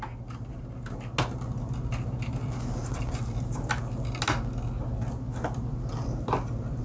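Light clicks and small scrapes of HO-scale model track being handled: a Walthers curved turnout worked into place and its metal rail joiners fitted onto the rails. Scattered sharp clicks, the clearest about four seconds in, over a low steady hum.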